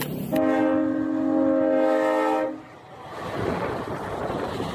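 Semi truck's air horn sounding one steady chord for about two seconds, followed by a steady rushing noise as the truck rolls past.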